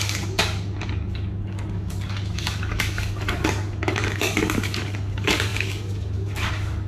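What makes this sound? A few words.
handling noise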